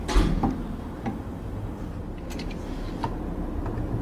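A switch faceplate and screwdriver being handled as the cover is fitted over the switch box: one sharp knock about half a second in, then a few light clicks and taps.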